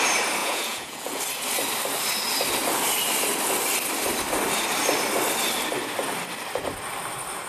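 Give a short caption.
JR West 381 series limited express electric train running past on curving track: wheel and rail noise with short high wheel squeals, heard over several successive passes with abrupt changes between them.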